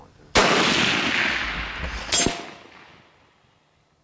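A scoped bolt-action rifle fires one shot about half a second in, and its report echoes and fades over about two seconds. Almost two seconds after the shot comes a sharp metallic clang with a brief ring: the bullet striking a steel target downrange.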